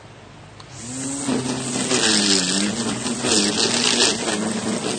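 Cordless electric string trimmer starting up about a second in and cutting grass: a motor whine that dips and recovers as the line meets the grass, with a hiss of the spinning line striking the blades.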